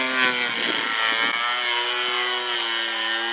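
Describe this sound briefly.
Engine and 19x8 propeller of a radio-controlled Extra 330LT aerobatic model in flight.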